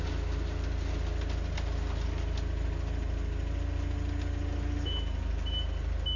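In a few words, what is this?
forklift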